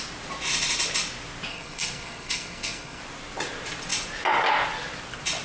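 A string of short clicks and knocks from a drinking glass being handled while someone drinks from it and sets it back down on the tabletop. The loudest knock comes about four and a half seconds in.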